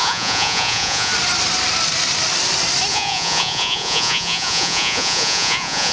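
People laughing and chattering in short high squeals over a constant rushing hiss.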